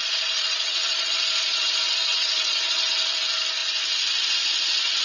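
Knurling texturing tool pressed into a yew handle spinning on a wood lathe, making a steady, even, high-pitched scraping noise as its wheel embosses a grip texture. The lathe's motor hum runs steadily beneath.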